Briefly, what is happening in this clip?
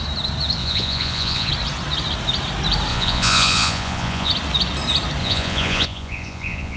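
Songbirds chirping and trilling in short repeated phrases over a steady low background rumble.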